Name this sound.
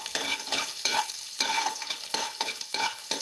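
stirring pan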